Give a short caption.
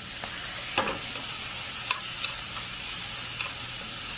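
Beef cubes, onion and cabbage sizzling in a nonstick frying pan over a gas burner, with tongs clicking against the pan now and then as the food is stirred.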